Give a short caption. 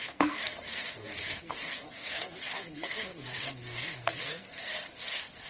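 Hand saw cutting a felled pine log.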